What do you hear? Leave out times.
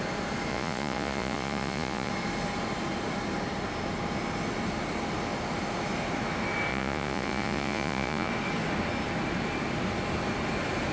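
Boeing 767-300ER jet engines.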